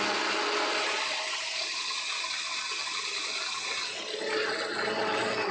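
Countertop blender running, churning soaked mung dal and water into a wet batter with a steady whirring and sloshing; it is switched off right at the end.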